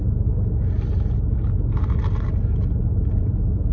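Steady low rumble of an idling car heard inside its cabin, with two faint short noises about one and two seconds in.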